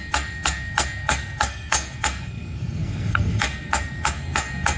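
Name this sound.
hammer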